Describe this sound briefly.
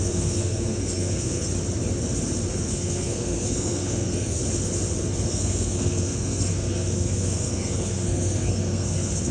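Steady background ambience: a continuous high hiss over a low hum.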